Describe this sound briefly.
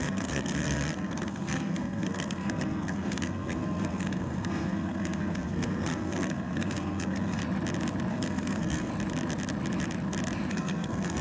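Steady rush of wind and tyre noise on a bicycle-mounted camera while the bike rolls at speed along the road, heavy in the low end and unbroken throughout.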